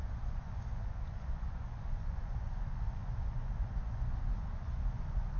Moorlinse, Berlin Buch - near the pond, ambience
14:19 Moorlinse, Berlin Buch